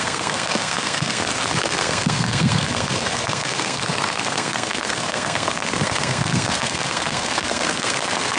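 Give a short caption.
Steady rain falling on the water of a pond, an even hiss made of many fine drop ticks, with a few soft low bumps.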